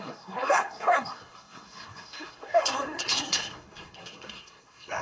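Several dogs barking and yipping on and off, loudest about half a second in, with a wavering, whining call around the middle.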